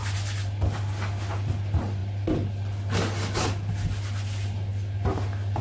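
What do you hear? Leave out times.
Hands rolling pieces of bread dough into balls on a floured countertop.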